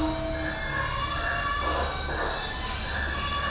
懋靈殿, Magong City - In the temple
In the temple, Small village, Traffic Sound
Penghu County, Magong City, 23 October, ~17:00